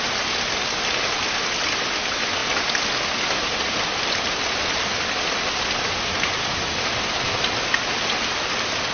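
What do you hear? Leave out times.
Heavy rain falling steadily on trees and foliage, an even hiss of rain.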